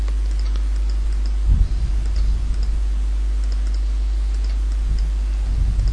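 Computer mouse clicking now and then, faint light ticks, as the clone stamp tool is used. Under it runs a steady low hum, with a couple of dull low thumps, one about two seconds in and one near the end.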